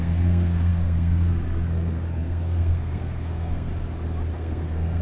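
Pickup truck engine running with a steady low drone as it drives along a rough track, heard from the open cargo bed, with road noise.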